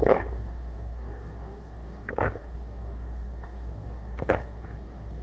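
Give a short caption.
Watermelon punch (hwachae) being drunk straight from a hollowed watermelon half.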